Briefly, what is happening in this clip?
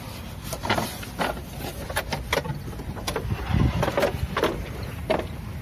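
Packing-up handling noises: rustling and scattered light clicks.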